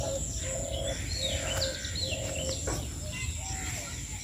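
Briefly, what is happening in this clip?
Many birds chirping and calling outdoors, with a few clear whistled notes that rise and fall and, later on, a run of evenly repeated lower notes, over a steady low rumble.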